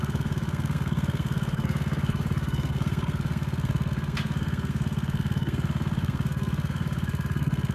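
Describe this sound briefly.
Riding lawn mower's small engine running steadily with an even, fast pulse, as it tows the airsoft anti-tank gun cart.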